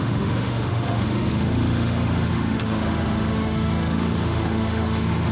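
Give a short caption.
ATV (quad bike) engine running during a ride.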